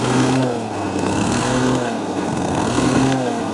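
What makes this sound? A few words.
model engine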